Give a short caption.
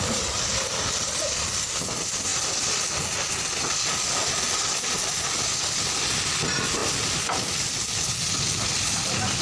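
Oxy-acetylene cutting torch cutting through steel plate.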